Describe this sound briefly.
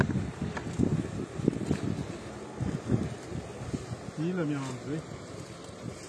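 Indistinct men's voices talking, with wind buffeting the microphone.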